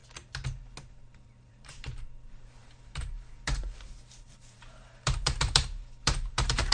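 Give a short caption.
Computer keyboard being typed on in irregular runs of keystrokes.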